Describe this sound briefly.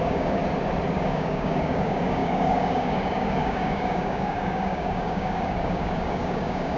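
Tokyo Metro 7000 series subway train running, heard from inside the car.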